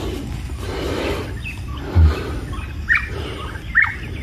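Chickens giving a few short, high calls, three of them close together in the last two seconds, over a faint background. A soft low thump about two seconds in.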